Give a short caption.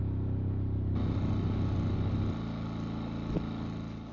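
Small gas outboard motor running steadily.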